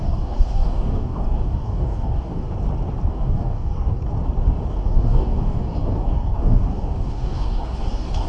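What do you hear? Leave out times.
Wind buffeting the microphone, a steady low rumble, over the rush and splash of water along a windsurf raceboard's hull as it sails.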